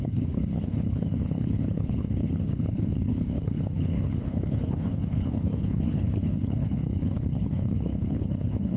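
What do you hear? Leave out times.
Motorcycle riding along with its engine running under a steady low rumble.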